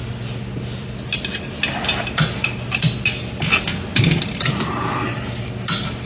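Metal clicks and clinks of a hand tube bender being fitted onto a brake line and worked by hand: a run of short, sharp taps, with one loud clink about five and a half seconds in.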